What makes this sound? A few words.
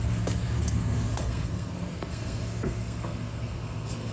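vehicle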